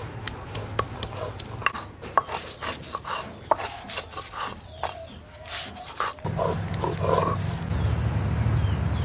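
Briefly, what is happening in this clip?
Ginger and garlic being ground together by hand on a grinding stone: repeated rough rubbing and scraping with many small clicks.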